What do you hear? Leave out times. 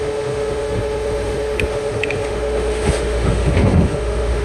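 A steady two-tone hum, with a few sharp knocks over it.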